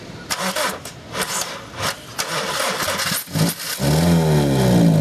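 2001 Honda Civic's 1.7-litre four-cylinder engine cranking on the starter, catching about four seconds in, then running with its speed steadily falling as it begins to die out. This is the start, run and stall of an engine whose timing belt was installed out of time.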